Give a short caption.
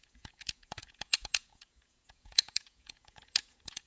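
White Xbox One controller handled close to the microphone: quick, irregular plastic clicks and taps from its buttons and casing, with some scratching.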